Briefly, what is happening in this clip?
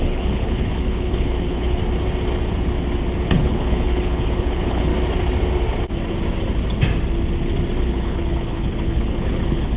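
Semi-truck's diesel engine running steadily while backing a 53-foot trailer.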